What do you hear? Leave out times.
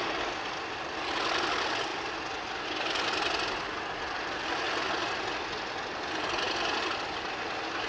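A pair of Class 31 diesel locomotives, with English Electric V12 engines, idling at a standstill.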